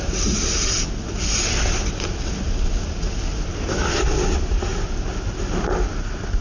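Fingertips rubbing and tracing over a comic book's cover close to the microphone, in three soft scratchy strokes, with a short click near the end.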